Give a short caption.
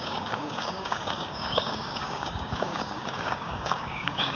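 Footsteps on a gravel path, a run of short crunching clicks, with a few brief high chirps rising in pitch scattered through.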